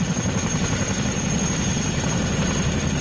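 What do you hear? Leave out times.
RAF Boeing CH-47 Chinook tandem-rotor helicopters running on the ground with rotors turning: a steady, loud rotor thrum and turboshaft engine noise with a constant high whine over it.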